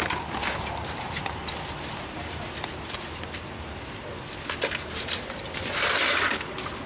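Paper bird cutouts rustling as a hand sorts through them in a cardboard box, with one loud rustle about five and a half seconds in. A few sharp clicks and knocks near the start.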